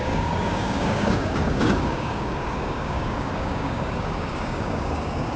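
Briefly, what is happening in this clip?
Tram running on rails with a steady rolling rumble and rail clatter.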